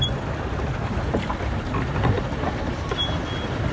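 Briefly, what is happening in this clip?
Water churning and lapping around a plastic pedal boat as it is pedalled along.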